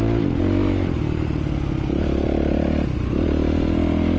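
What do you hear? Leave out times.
Enduro motorcycle engine running as the bike is ridden off-road, its pitch rising and falling with the throttle.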